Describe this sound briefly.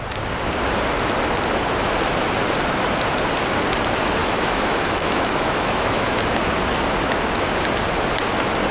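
Steady rushing of a river, with a campfire crackling and popping now and then.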